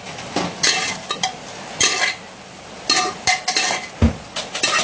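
A spoon stirring and scraping in a large metal kadai of mutton masala gravy, with irregular clinks against the pan, as cooked mutton is mixed into the coconut-milk gravy. A dull knock comes about four seconds in.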